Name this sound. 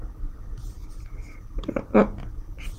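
handling noise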